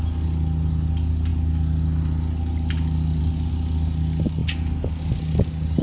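Steady low hum of an engine or machine running, with a few faint clicks and a short, sharp knock near the end.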